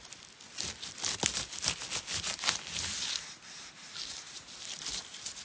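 Rustling and irregular crackling snaps of forest-floor vegetation being disturbed, densest in the first half.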